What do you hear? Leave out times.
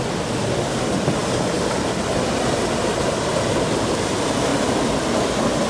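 Rushing water of a small waterfall, a steady hiss that grows gradually louder.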